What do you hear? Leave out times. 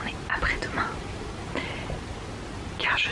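A woman whispering in French, in short phrases with brief pauses between them.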